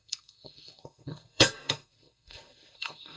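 A metal fork clinks and scrapes against a stainless steel pan in a few sharp knocks, the loudest about a second in, with chewing between them.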